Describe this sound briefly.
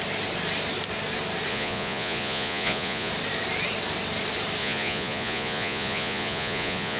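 A steady, high, unbroken chorus of summer cicadas buzzing, over a faint steady hum.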